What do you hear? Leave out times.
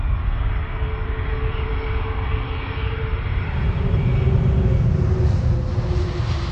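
Jet airliner landing.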